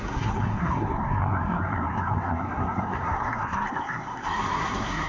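Muffled underwater rumble picked up by a camera in a waterproof housing, steady and low, with a brighter hiss coming in about four seconds in.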